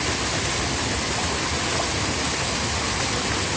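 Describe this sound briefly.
Steady rushing of flowing water, like a stream or small waterfall.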